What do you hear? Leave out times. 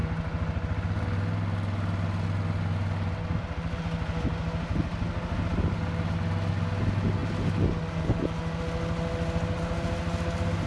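Claas self-propelled forage harvester chopping maize, with a tractor running alongside, their engines droning steadily.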